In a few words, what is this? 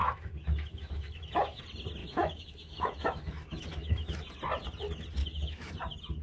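chicken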